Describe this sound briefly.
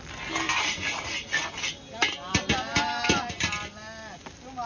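Steel ladle stirring and scraping egg fried rice in a large wok over high heat.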